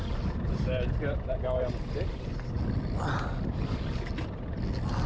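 Wind buffeting the microphone on an open boat, a steady low rumble, with faint voices about a second in.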